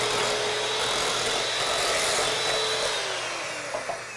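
Electric hand mixer running steadily, its beaters churning a thick mashed-squash mixture in a bowl; about three seconds in it is switched off and the motor's whine slides down in pitch as it winds down.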